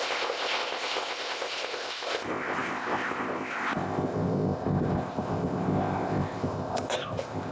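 Ocean surf washing onto a beach, a steady rush of waves, with wind buffeting the microphone from about halfway through. A brief high-pitched sound near the end.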